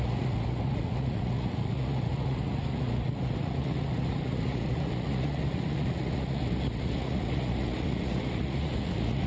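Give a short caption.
A 1978 Yamaha XS400's air-cooled parallel-twin engine running steadily under way, with wind rushing past the microphone.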